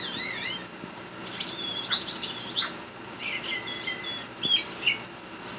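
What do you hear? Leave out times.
European starlings singing: a string of varied wavering whistles and quick high chirps in short phrases, one after another.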